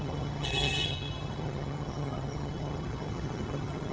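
Steady street traffic noise, with one short horn beep about two-thirds of a second in.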